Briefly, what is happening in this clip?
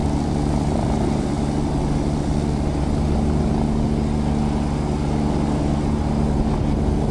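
Twin-engine helicopter with its turbine engines and main rotor running steadily on the ground.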